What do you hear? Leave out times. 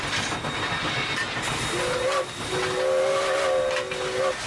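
New Haven #3025, a 2-8-2 Mikado steam locomotive, working with a steady rapid chuffing exhaust as it hauls a freight train past.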